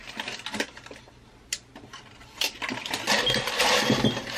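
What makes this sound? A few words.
granola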